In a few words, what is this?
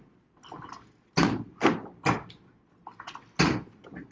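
knocking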